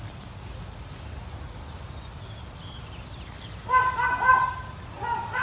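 Two short bursts of honking bird calls, the first about four seconds in and the second about a second later, over a steady low rumble.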